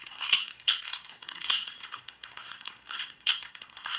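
Plastic 2x2 Rubik's cube being turned by hand through a sequence of face turns, its layers clicking and clacking in a quick, irregular run of sharp clicks.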